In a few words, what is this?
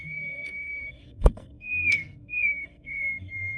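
songbird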